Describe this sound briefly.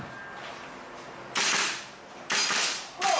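Airsoft rifle firing single shots during a shooting drill: four sharp, hissing cracks, spaced irregularly, with short metallic clangs ringing between them.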